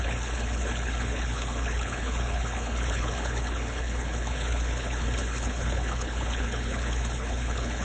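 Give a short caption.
Steady trickle of water in a fish tank over a constant low hum.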